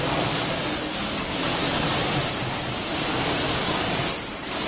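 Ore-crushing machine running with a loud, steady mechanical noise and a low hum, dipping briefly about four and a half seconds in.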